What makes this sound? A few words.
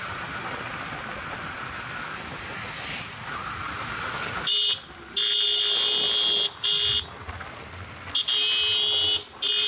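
vehicle horn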